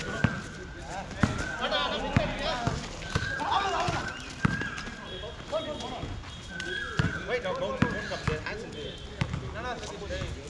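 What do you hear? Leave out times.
A basketball bouncing on an outdoor concrete court, with sharp thuds at irregular intervals throughout. Players' voices call out indistinctly alongside.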